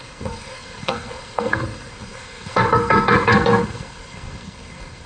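Chopped onion and celery sizzling softly in butter and olive oil in a pot while a wooden spoon stirs them. The spoon knocks against the pot in short rattling clatters with a brief ringing tone, the loudest about two and a half seconds in.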